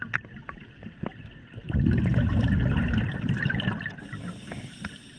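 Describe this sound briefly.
Scuba diver breathing through a regulator underwater, about six breaths.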